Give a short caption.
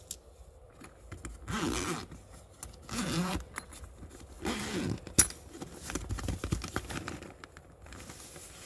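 Zipper of a fabric carry pouch pulled open in several short runs.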